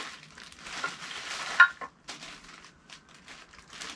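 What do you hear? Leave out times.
Clear plastic bag rustling and crinkling as it is pulled open around a boxed-new air compressor.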